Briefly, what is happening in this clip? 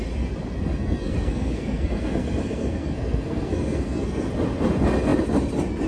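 Norfolk Southern manifest freight train's tank cars and hoppers rolling past at close range: a steady rumble of steel wheels on rail with clicking over the joints, rising and falling in loudness as each set of wheels goes by.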